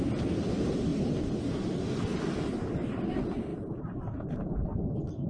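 Wind buffeting the microphone in a steady rumble, with the wash of breaking surf behind it; the hiss of the surf fades about two thirds of the way through.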